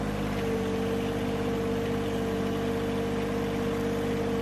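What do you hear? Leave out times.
John Deere tractor's engine running steadily, heard close from the driver's seat, as the front loader bucket pushes snow.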